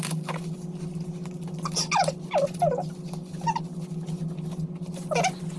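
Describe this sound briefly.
A newborn baby gives about five short, falling whimpers and squeaks while being handled, over a steady low room hum.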